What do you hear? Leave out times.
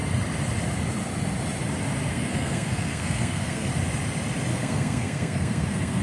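Steady low rush of a fast-flowing river's churning current.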